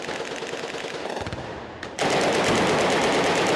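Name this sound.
machine gun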